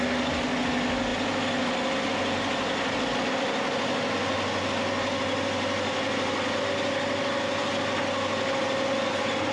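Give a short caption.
Sailboat's inboard marine diesel engine running steadily, heard loud through its open engine compartment; this is a routine check.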